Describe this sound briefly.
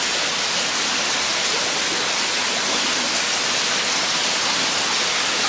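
Kluczwoda stream water rushing over stones, a steady hiss that slowly grows louder.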